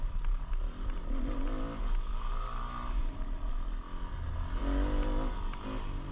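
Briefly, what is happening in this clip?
Dirt bike engine being ridden hard over a rough trail, revving up and dropping back again and again as the throttle is worked.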